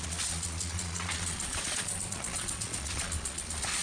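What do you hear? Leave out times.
Rapid, even ticking of a bicycle's freewheel ratchet as the bike is wheeled along, over a low steady rumble.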